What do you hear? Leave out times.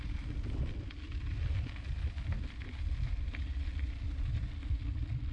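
Wind rumbling on the microphone of a camera riding on a moving bicycle, over the crackle of bicycle tyres rolling on a gravel park path.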